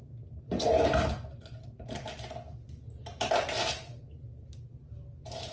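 Small hard objects clattering and rattling in four short bursts as things are rummaged through by hand, the loudest about half a second in.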